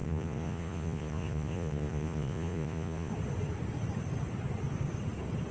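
Steady, high-pitched drone of a chorus of insects, unbroken throughout, over a low rumble.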